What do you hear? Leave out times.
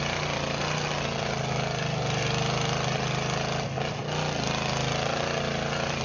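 Off-road Chevy S10 truck's engine running loud and steady at low revs while the truck crawls up a rock ledge.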